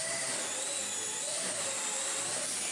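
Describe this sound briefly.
Blade Nano CP X micro RC helicopter's electric motors and rotors whining.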